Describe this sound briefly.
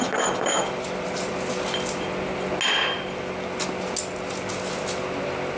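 Flint being knapped with a hand tool: sharp clicks and taps on the tabular Helgoland flint, some with a faint high ring. They come in quick runs of taps with pauses between.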